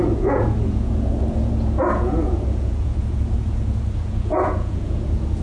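A dog barking four times, single short barks a second or two apart.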